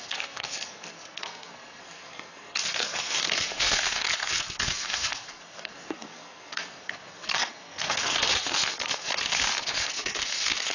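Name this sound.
packaging bag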